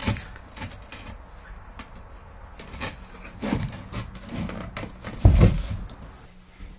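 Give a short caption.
Knocks and scrapes of a loose chipboard floor panel being lifted by hand and set back into place over the floor void.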